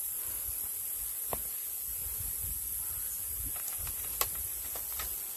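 A steady high-pitched insect drone, with a few short, sharp clicks and creaks of a slatted bamboo platform as a person shifts about on it and gets off. The sharpest click comes near four and a half seconds in, and a smaller one about one and a half seconds in.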